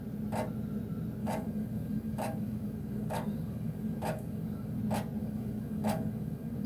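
Kitchen faucet dripping into a stainless steel sink: single drops land in an even rhythm, just under one a second, each a short plink, over a steady low hum.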